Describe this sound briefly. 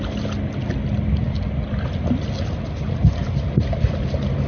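A low, steady engine-like hum runs under the scene, with scattered sharp thumps and light water sounds from dogs wading in the shallows at a pond's edge.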